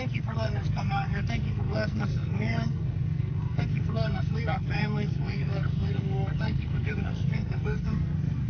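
A person praying aloud, speaking steadily throughout, over a continuous low rumble.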